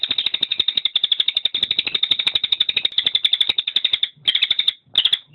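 Crested jay (cililin) giving a rapid, dry rattling call of about ten clicks a second for some four and a half seconds. It then breaks off into two short rattles near the end.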